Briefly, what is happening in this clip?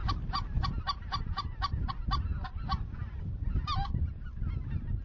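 A large flock of geese honking as it flies overhead.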